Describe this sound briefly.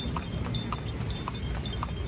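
A delman's horse clip-clopping on the road as it pulls the cart, heard from aboard.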